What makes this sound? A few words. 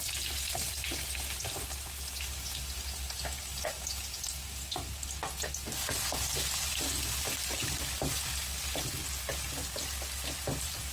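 frying food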